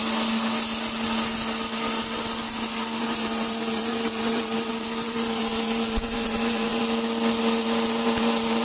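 Rajesh electric mixer grinder running at steady speed, grinding dry roasted spices and millet into a coarse masala powder in its steel jar: a steady motor hum under a continuous grinding noise.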